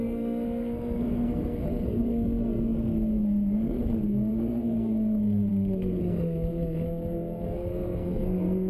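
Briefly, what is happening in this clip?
Toyota AE86 Corolla's engine heard from inside the cabin, driven hard around a race circuit. Its note climbs steadily under acceleration and dips as the driver lifts and changes gear.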